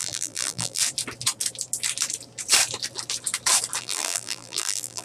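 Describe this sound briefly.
A trading-card pack wrapper being handled and torn open: a quick run of crinkling and tearing rustles.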